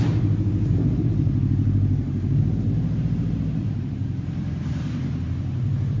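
Subaru Impreza's flat-four engine running with a low rumble as the car pulls away at low speed, a little louder in the first half.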